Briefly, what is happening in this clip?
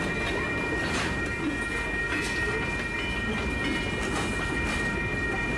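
Freight train cars, covered hoppers, rolling through a grade crossing: a steady low rumble with scattered clanks. A set of steady high ringing tones runs throughout, the crossing signal's bell.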